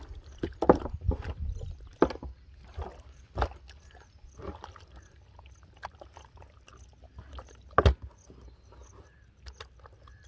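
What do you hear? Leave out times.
Hands squelching and slapping thick wet masala batter onto whole raw chickens on a metal tray, with several sharp wet slaps.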